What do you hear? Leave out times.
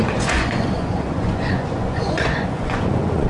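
French bulldog sniffing and nosing at a paper-wrapped present.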